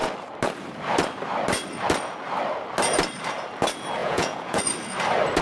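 Rapid pistol fire at a steel dueling tree, about a dozen shots at roughly two a second, with the hits on the steel plates ringing out in short clangs as the plates swing over.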